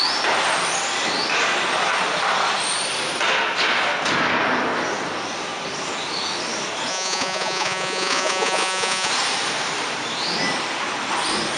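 Electric 1/12-scale RC on-road cars running around a carpet track, their motors whining in short rising and falling glides over a steady hall noise. A few sharp knocks come about three to four seconds in.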